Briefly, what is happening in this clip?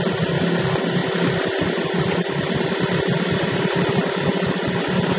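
Motorcycle cruising at a steady speed: an even, low hum of engine and road noise over a steady wind hiss.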